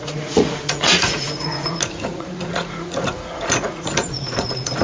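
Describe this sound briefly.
Drill press keyed chuck being tightened by hand and with the chuck key onto the shaft of a wooden sanding drum: a string of irregular sharp clicks and rattles, with a faint low steady hum underneath.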